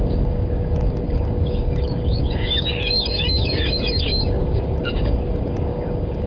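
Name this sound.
parrot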